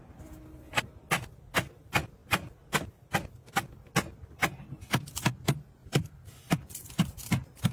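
A steady, evenly spaced run of sharp clicks or taps, about two and a half a second, starting about a second in.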